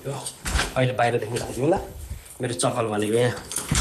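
Mostly speech in a small indoor space, with a low thump about three-quarters of a second in and a short knock near the end.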